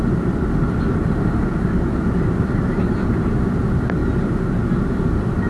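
Steady low rumble of an airliner in descent, heard inside the cabin: jet engines and airflow. A single sharp click about three and a half seconds in.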